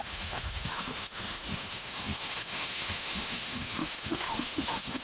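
A dog barking and wild boars grunting during a chase. A loud rushing hiss runs under them and is strongest around the middle.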